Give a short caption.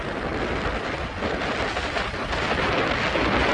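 Mountain bike ride noise.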